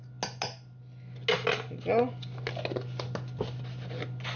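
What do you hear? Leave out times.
Metal measuring spoon clinking and tapping against a stainless steel mixing bowl.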